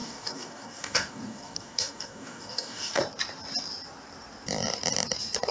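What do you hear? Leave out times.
A cat scratching and pawing at paper and corrugated cardboard in a cardboard box bed. A few sharp scrapes and taps come first.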